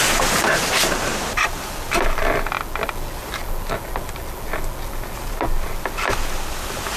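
Light clicks and taps of metal chopsticks against a plastic sashimi tray while eating, with soft rustling; two sharper clicks come past the middle.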